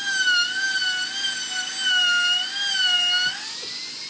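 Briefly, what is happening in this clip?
Handheld trim router running, trimming the edge of a wooden tabletop. Its loud whine wavers and dips, and climbs in pitch several times before settling lower again.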